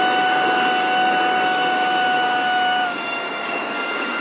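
Onboard sound of an Esky Eagles RC plane's electric motor and propeller in flight: a steady high whine over a rush of air. About three seconds in, the throttle is eased back and the whine drops in pitch and gets a little quieter.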